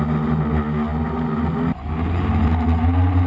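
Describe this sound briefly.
DJI F450 quadcopter's motors and propellers humming steadily as it flies, the pitch shifting with throttle.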